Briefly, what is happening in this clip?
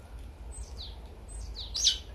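Eurasian tree sparrows chirping: short, sharp, falling chirps, scattered irregularly, some single and some in quick runs.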